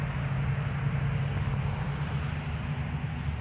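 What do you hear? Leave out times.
Outdoor street ambience.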